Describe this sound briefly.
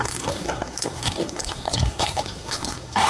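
A dog eating cereal and pet milk from a wooden bowl.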